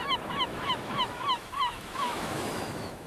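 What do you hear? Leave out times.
Beach ambience: surf washing in and out in slow swells, with gulls calling in runs of short, repeated cries.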